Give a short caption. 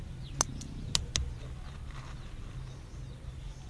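Plastic lollipop wrappers being handled: scattered sharp clicks and crinkles.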